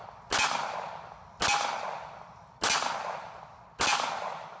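Cobra FS380 .380 pistol firing brass-cased SIG ammunition, four shots about a second apart, each fading out over the next second, with the tail of a previous shot at the start. A short, sharp click comes just before the end.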